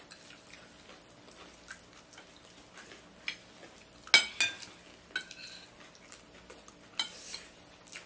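Metal spoons clinking and scraping against ceramic plates as people eat, in scattered light taps with one louder ringing clink about four seconds in.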